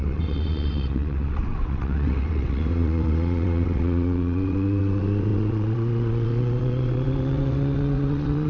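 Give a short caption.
Kawasaki Z900's inline-four engine running under way.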